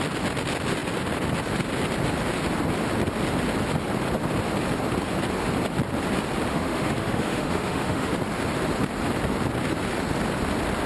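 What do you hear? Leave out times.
Ducati Multistrada ridden at road speed: steady wind rush on the onboard camera's microphone, with the motorcycle's engine running underneath.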